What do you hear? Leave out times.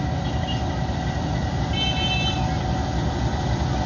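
Diesel-electric locomotive engine running as it hauls a passenger train slowly out and passes close by, the rumble growing louder.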